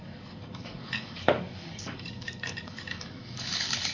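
Light clinks and taps of ceramic plates on a tiered serving stand as pastries are picked off it, with one sharper clink about one and a half seconds in.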